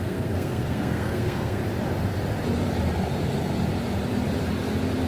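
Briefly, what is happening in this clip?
Steady rumble of road traffic passing on the street below, vehicle engines running.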